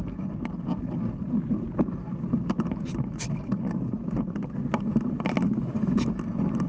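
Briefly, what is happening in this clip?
Mountain bike riding a dirt trail: a steady rumble of knobby tyres and wind on the microphone, with frequent sharp clicks and rattles as the bike goes over bumps.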